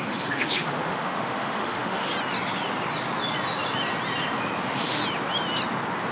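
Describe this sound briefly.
Birdsong from several small birds.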